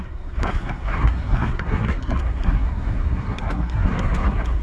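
Whitewater from a broken wave rushing and splashing over a bodyboard, right against the GoPro's housing: a loud churning rumble full of crackling spray and buffeting.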